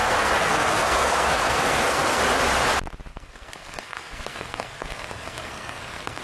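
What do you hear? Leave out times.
Rain falling in woodland: a soft hiss with many scattered raindrops ticking on leaves and ground.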